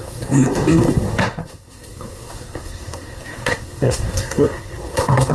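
Low, indistinct talking in a small kitchen, with one sharp click about a second in and a cough near the end.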